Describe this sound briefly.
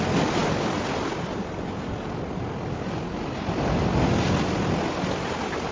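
Sea waves washing against the shore, with wind buffeting the microphone.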